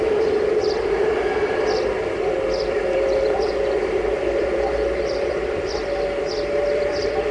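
A train of coupled electric locomotives passing slowly, giving a steady hum with a faint steady tone joining about two and a half seconds in. Short high chirps repeat irregularly, about once or twice a second, over it.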